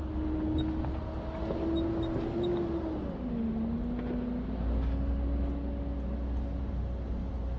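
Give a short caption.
Land Rover Discovery 2 driving off-road at low speed, its engine and drivetrain a steady drone over a deep rumble.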